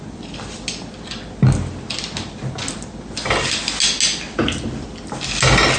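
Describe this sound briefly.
M&M candies clicking against a plate as they are picked through by hand, in scattered, irregular clicks with a few louder knocks.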